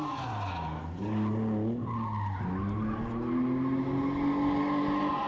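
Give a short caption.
Drift car's engine revving hard through a slide, with tyres squealing.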